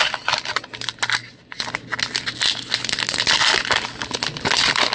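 Foil wrapper of a 2020 Donruss baseball card pack crinkling and tearing as it is taken from the box and ripped open: a fast run of short rustles, loudest a little past halfway.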